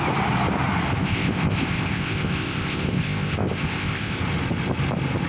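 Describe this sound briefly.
Strong wind rushing and buffeting the phone's microphone, a steady loud roar.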